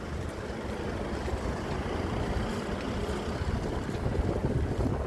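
Outdoor ambience: wind buffeting the microphone as an uneven low rumble over a steady wash of traffic noise.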